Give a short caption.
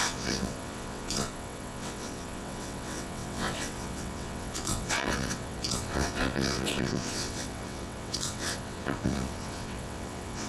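Someone working at a computer: irregular clicks and light taps from the mouse and desk, coming in small clusters with pauses between. A steady low hum sits under them.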